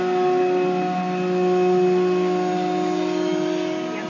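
Electric motor and propeller of a radio-controlled Cub model plane in flight: a steady humming whine that swells about one and a half seconds in and fades toward the end as the plane climbs away.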